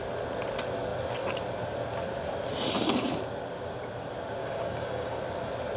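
A person eating jjajangmyeon black-bean noodles, with small clicks and one loud slurp of noodles about three seconds in, over a steady background hum.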